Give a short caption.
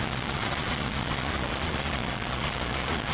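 Coupled E6 and E5 shinkansen train passing through the station at high speed without stopping.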